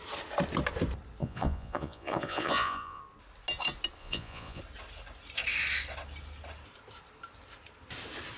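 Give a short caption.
Camping gear handled on a wooden table: clicks, knocks and a brief squeak as a gas canister is taken from its pouch.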